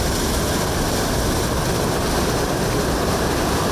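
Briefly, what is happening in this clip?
Steady rush of wind and water around a boat on the water, with wind buffeting the microphone.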